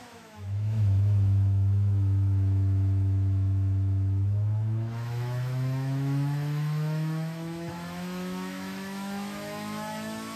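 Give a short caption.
Honda Prelude's 2.3 L F20B-based stroker four-cylinder with a ported H22 head, heard from inside the cabin, pulling hard under load with its pitch climbing.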